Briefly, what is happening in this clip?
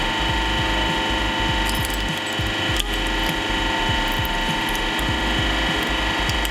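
Hydraulic press running with a steady whine as its ram bears down on a broken snow globe and its figurine house base.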